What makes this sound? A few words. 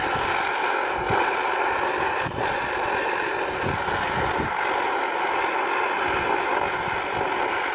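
blowtorch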